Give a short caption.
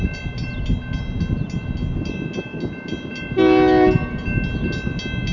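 A distant locomotive horn sounds a short blast. Later the grade crossing's mechanical bells, a WCH and a Safetran bell, start ringing rapidly and keep on as the crossing activates for the approaching train. More short horn blasts sound over the bells.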